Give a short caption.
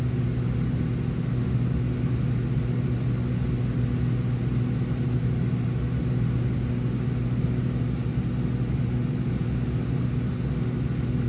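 Cessna 402C's twin turbocharged Continental six-cylinder piston engines and propellers droning steadily, heard inside the cabin: an even hum that holds one pitch throughout.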